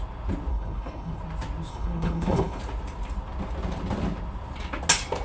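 Two sharp knocks or clicks, one at the start and a louder one about four and a half seconds in, over a steady low hum.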